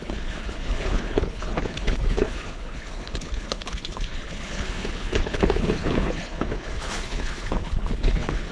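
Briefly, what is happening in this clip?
Mountain bike descending a rough trail: tyre noise over gravel and rock with frequent rattles and knocks from the bike, and a steady low buffeting of wind on the microphone.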